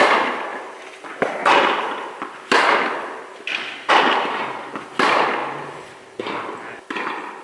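Tennis ball being struck by rackets and bouncing on the court during a rally, about seven sharp pops roughly a second apart, each trailing off in a long echo in the big indoor tennis hall. The last two pops, near the end, are softer.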